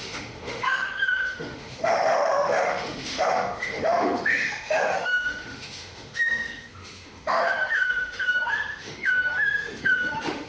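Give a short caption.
Many kennelled dogs barking and yelping at once, short calls overlapping with hardly a pause.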